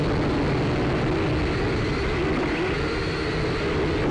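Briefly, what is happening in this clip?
SYMA toy quadcopter's motors and propellers running close to the onboard microphone, a steady buzzing whine with a wavering hum.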